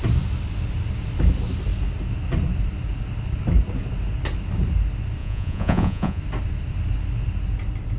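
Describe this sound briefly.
Steady low rumble of a VIRM double-deck electric trainset heard from the driver's cab while it moves slowly.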